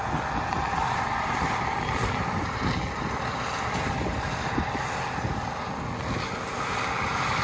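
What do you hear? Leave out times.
International Harvester 956 XL tractor's diesel engine running steadily under load as it pulls a New Holland baler through the hay, with wind rumbling on the microphone.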